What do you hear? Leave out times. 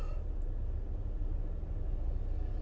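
Car cabin while driving: a steady low rumble of engine and road noise, with the foot holding the accelerator.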